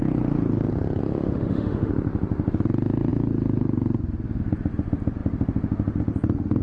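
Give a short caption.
Honda CB150R's single-cylinder engine running as the bike rides in and slows to an idle.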